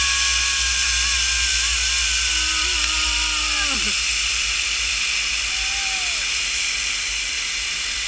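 Zip-line trolley pulley whining along the steel cable, its pitch sinking slowly as it loses speed, then dying away about three and a half seconds in. Wind rumbles on the microphone and a river rushes below.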